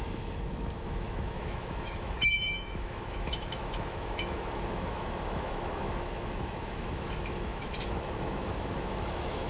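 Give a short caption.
Heavy machinery engine running steadily.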